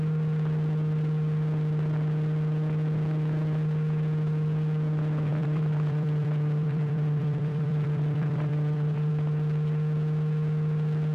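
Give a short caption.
Brushless electric motor and propeller of an RC model Cessna 182, heard from a phone mounted on the airframe.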